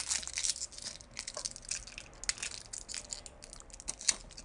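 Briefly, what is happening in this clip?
Inner wrapping of a submersible pump drop cable being peeled and torn away by hand: faint, irregular crinkling and tearing rustles with small ticks.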